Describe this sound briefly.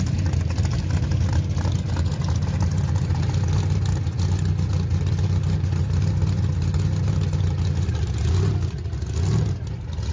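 Drag-race car engines running loud and steady.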